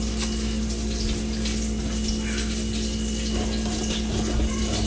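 Salmon fillets sizzling steadily in a frying pan, over a steady low hum. A few faint knife taps on a plastic cutting board come in the second half.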